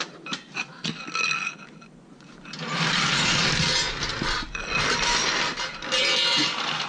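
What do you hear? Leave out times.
Metal tools and parts clanking and rattling as they are handled.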